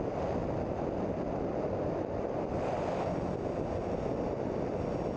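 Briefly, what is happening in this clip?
Onboard audio of a twin electric-motor TwinStar II model plane in flight: a steady rush of wind and propeller noise.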